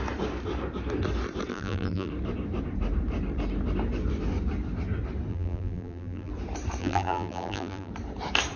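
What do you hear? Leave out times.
Two year-old Kangal dogs play-fighting, panting steadily, with a handful of sharp clicks scattered through.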